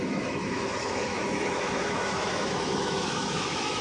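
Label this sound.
diesel locomotive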